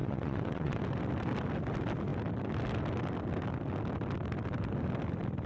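Wind buffeting the microphone of a handheld phone on a moving Royal Enfield motorcycle, loud and steady, with the motorcycle's engine running evenly beneath it.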